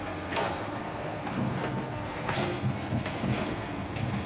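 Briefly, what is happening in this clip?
Komatsu PC200 hydraulic excavator's diesel engine running steadily under load, with its steel bucket knocking and scraping against broken rock as it digs and prises slabs loose. Several sharp clanks of stone on steel stand out.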